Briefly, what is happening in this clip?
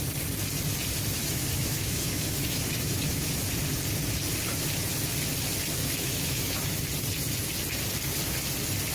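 Heavy rain pouring steadily in a thunderstorm.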